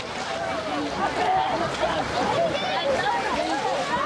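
Many children's voices shouting and calling over one another, with water splashing as they wade and run into a lake.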